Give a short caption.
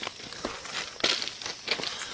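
Footsteps of people walking over rough ground: irregular scuffs and crunches.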